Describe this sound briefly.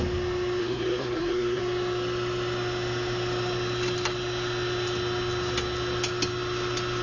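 Hydraulic power unit of an MW 808II motor-recycling press running with a steady hum.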